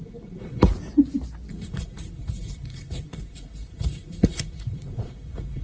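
Rustling and scuffling of a quilted bedspread as a Savannah cat pounces on and bats at a furry toy tail, with two sharp taps, the louder one about half a second in and another a few seconds later.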